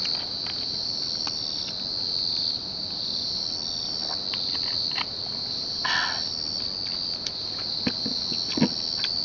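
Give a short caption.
Crickets chirping in a steady, high, slightly pulsing trill.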